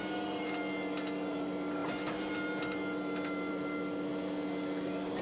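Hitachi ZX210F-5G excavator working under load: a steady diesel engine note with hydraulic whine, its pitch dipping slightly about two seconds in, as the arm lifts a load out of the ditch. A few sharp clicks and cracks in the first half.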